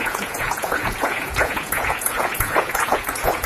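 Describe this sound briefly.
Theatre audience applauding: a dense, steady crowd of hand claps.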